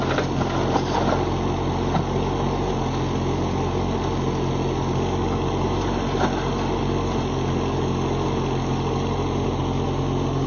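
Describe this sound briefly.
John Deere 17D mini excavator's diesel engine running steadily while its hydraulics work the bucket through wet concrete.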